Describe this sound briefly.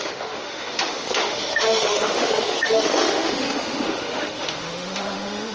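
Tiny electric motors of 1/32-scale Kyosho dNaNo RC cars whirring on the track, with scattered clicks and rattles.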